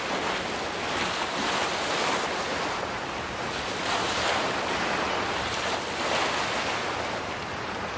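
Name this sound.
waves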